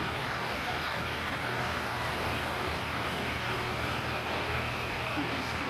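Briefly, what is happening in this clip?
Farm tractors driving past one after another, their engines running with a steady low drone.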